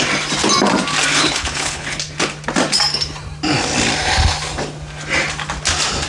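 Irregular knocks, thumps and clatter, a few of them sharp, over a steady low electrical hum.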